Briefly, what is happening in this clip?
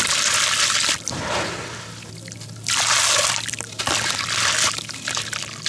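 Water-soaked gritty concrete chunks squeezed and crumbled by hand over a tub of water. Grit crunches and crackles with small sharp clicks, and muddy water trickles and drips back into the tub in repeated bursts with short pauses.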